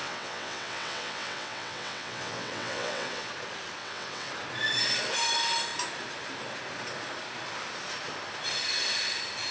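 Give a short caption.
Loaded coal hopper cars rolling past, their steel wheels running over the rails with a steady rumbling hiss. High-pitched wheel squeal comes and goes: several short squeals.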